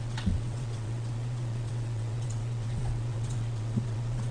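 A few faint computer mouse and keyboard clicks over a low steady hum, the loudest about half a second in and around four seconds in.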